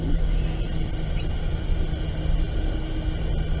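A steady patter of fine water spray falling onto dry garden soil, like light rain, with a few faint short high squeaks over it.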